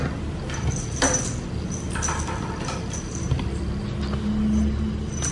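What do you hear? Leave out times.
A few sharp clicks and light scratchy taps from a kitten batting a wand toy with a wire and plastic rod against a tiled floor and table leg, over a steady low hum.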